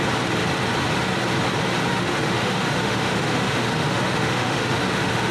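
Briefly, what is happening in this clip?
Steady rushing noise with a faint hum of constant pitch, and no distinct crackling.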